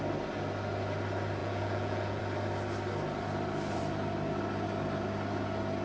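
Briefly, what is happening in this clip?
Panasonic NA-168VG2 washing machine's inverter motor driving the drum.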